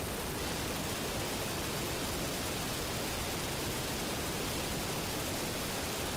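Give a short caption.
Loud, steady rush of wind buffeting an action camera mounted outside an Aeronca Chief light plane in cruising flight, with the aircraft's engine noise mixed into the hiss and no distinct engine note.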